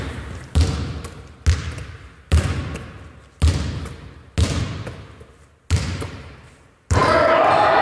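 A basketball bounced seven times at an uneven, slow pace, each thud sharp and ringing out with a long echo. Near the end it gives way to the steady din of a game in a gymnasium, with voices.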